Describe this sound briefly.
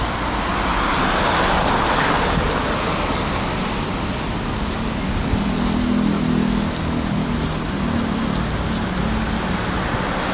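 Road traffic: steady noise of cars and light trucks.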